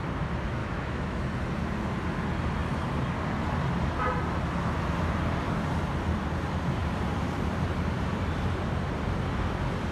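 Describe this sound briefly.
Steady road traffic of motorbikes and cars passing on a wide multi-lane street.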